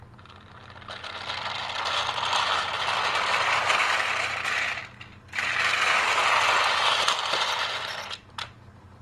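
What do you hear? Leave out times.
Battery-powered Trackmaster toy trains running on plastic track.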